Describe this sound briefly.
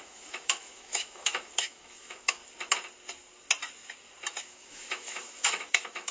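Kimchi fried rice being stir-fried over raised heat.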